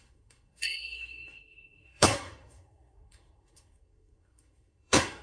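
Heavy steel transmission gear-train parts knocking against each other and the metal workbench as they are handled and set down: a short click, a high ringing ding about half a second in, then two loud clanks about three seconds apart, each ringing briefly.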